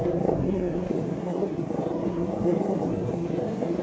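Helicopter flying overhead, a steady drone.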